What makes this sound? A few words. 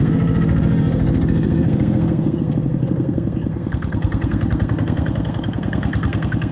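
hand tractor engine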